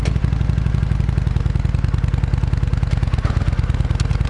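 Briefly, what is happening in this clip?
Motorcycle engine running steadily as the bike is ridden.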